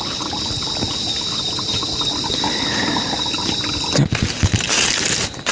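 Steady trickle of water for about four seconds, then crunching and rustling of dry leaf litter underfoot as someone walks, in irregular bursts.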